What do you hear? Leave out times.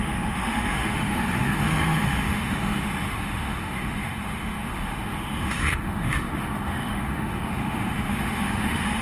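Wind rushing over the microphone of a camera in paraglider flight, a steady noisy rumble.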